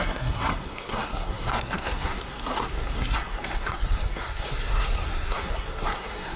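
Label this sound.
footsteps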